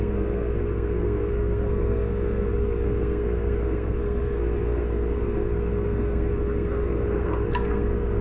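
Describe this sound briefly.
Vanilla extract being poured slowly through a small funnel into a small glass bottle.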